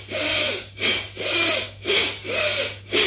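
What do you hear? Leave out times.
Bhastrika pranayama (bellows breath).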